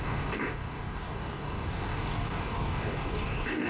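Steady low rumble of a bus engine and road noise heard from inside the bus as it moves in traffic, with a short sound about half a second in and another just before the end, and a faint high whine for about a second and a half in the second half.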